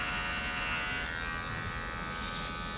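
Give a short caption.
Electric hair clippers running with a steady buzz as they cut long wet hair held on a comb, used for bulk removal of length.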